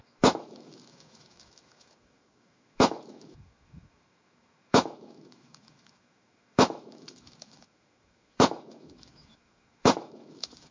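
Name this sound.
pistol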